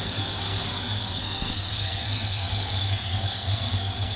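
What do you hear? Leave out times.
Steady low machine hum from a powered-up Mazak Quick Turn 200 CNC lathe.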